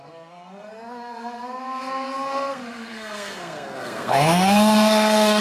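Two-stroke gas engine of a fifth-scale RC buggy run hard at the end of its break-in. The engine note climbs steadily for about three seconds and eases off. About four seconds in it jumps to a loud high-revving whine for over a second, drops away, then gives a short throttle blip near the end.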